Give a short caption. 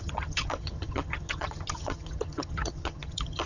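Close-miked eating: a steady run of small wet chewing and mouth clicks as noodles and braised seafood are eaten, with several louder, longer bites and slurps spread through.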